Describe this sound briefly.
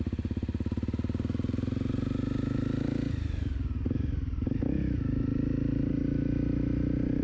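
Honda CRF250L's single-cylinder four-stroke engine running under way.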